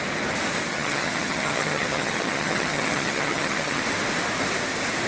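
Loud, steady rushing roar of the Saraswati river's white-water torrent plunging through a narrow rock gorge.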